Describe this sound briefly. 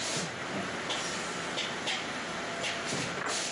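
Woodworking machinery running in a board factory: a steady hiss of machine noise, with frequent sharp clacks and knocks as boards are handled and fed through.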